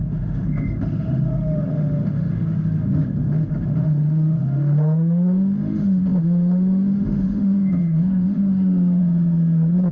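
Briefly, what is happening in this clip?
Audi Quattro A2 rally car's turbocharged inline five-cylinder engine, heard from inside the cockpit, its revs climbing and dropping again and again as the car accelerates and slows on the stage.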